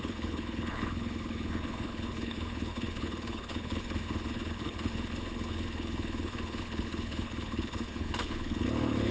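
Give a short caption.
BMW F800 parallel-twin motorcycle engine idling steadily while stopped.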